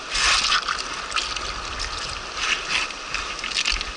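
Mountain river water rushing steadily over a shallow gravel bar, with several brief louder splashes.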